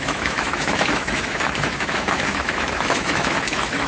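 Steady rain pattering, heard from inside a wooden hut: a dense patter of small drops over a constant hiss.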